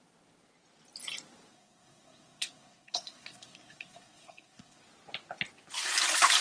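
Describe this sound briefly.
Chopsticks stirring minced-meat sausage filling in a glass bowl, with light clicks and scrapes.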